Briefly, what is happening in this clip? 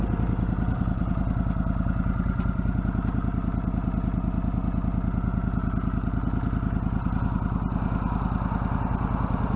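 Motorcycle engine idling steadily, with an even pulse.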